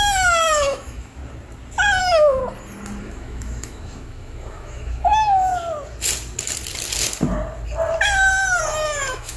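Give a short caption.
Hungry kittens and cats meowing for food.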